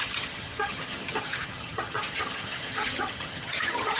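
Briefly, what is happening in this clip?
Frogs grilling over a charcoal stove: scattered sharp crackles and pops.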